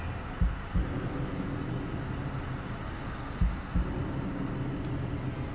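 Steady, fairly loud rumbling background noise with no clear pitch, broken by four short dull low thumps, two about half a second in and two near the middle.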